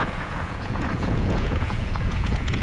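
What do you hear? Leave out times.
Wind buffeting the microphone: a steady rumbling rush with scattered crackles throughout.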